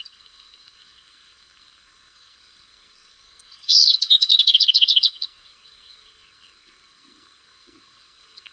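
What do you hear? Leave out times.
Lesser whitethroat singing.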